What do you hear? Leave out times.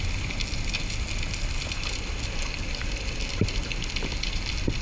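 Underwater ambience: a steady high crackling hiss, broken by about ten scattered sharp clicks.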